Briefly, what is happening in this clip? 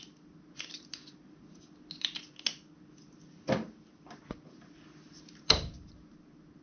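Hands handling small nail polish bottles and plastic toy figures on a tabletop: a scatter of sharp clicks and taps.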